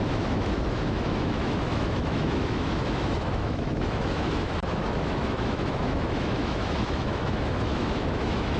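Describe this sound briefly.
Steady wind rush over the microphone of a motorcycle riding at road speed, with the 2021 Yamaha XSR900's running and tyre noise underneath.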